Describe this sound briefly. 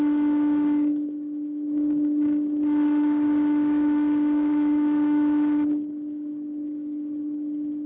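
Renault Espace 3.5 V6 engine heard from inside the cabin, holding a steady, unchanging drone at high speed near the car's top speed.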